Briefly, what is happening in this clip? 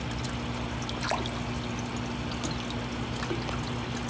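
Pond fish taking food at the water's surface: scattered sharp little splashes and slurps, about half a dozen spread out with pauses between, over a steady low hum.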